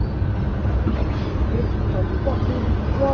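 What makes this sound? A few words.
boat motor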